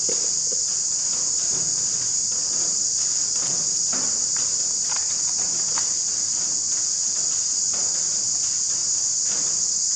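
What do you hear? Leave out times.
A steady, high-pitched chorus of insects. Faint scattered clicks of small metal parts being handled are mixed in.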